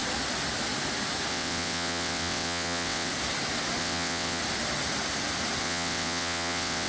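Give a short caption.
Multi-tiered waterfall cascading over mossy rock terraces.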